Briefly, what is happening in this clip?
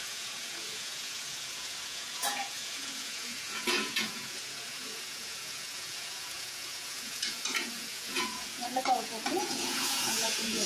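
Vegetables for a poriyal sizzling in hot oil in a kadai.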